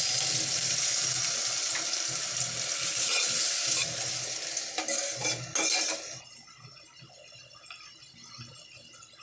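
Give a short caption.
Onions, dried red chillies and garlic paste frying in oil in an aluminium pot, sizzling while a spatula stirs and clinks against the pot a few times.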